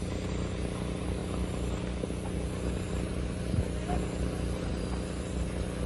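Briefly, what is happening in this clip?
Multirotor crop-spraying drone's propellers humming steadily with an even, unchanging pitch.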